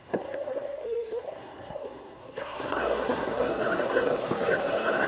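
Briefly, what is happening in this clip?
Radio-controlled Chevy truck's motor and gears whining, the pitch gliding up and down as the throttle is worked. There are three louder stretches as it drives its tires through mud.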